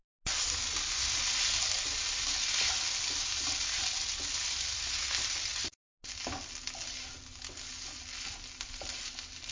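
Mixed vegetable stuffing of corn, carrot, beans and grated potato sizzling in a non-stick frying pan while a wooden spatula stirs and scrapes through it. The sound cuts out briefly twice; after the second break the sizzle is softer and the spatula's scrapes stand out more.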